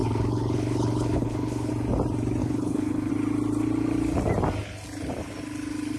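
Motor vehicle engine running at a steady low drive speed, a constant hum that drops briefly about four and a half seconds in before carrying on.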